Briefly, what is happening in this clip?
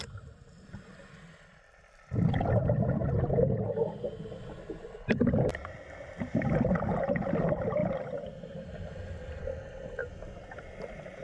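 Scuba diver breathing through a regulator underwater.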